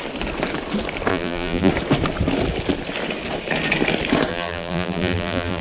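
Mountain bike riding along a dirt trail strewn with small branches: irregular clicks, knocks and cracks of the bike and snapping twigs over a steady rush of rolling noise.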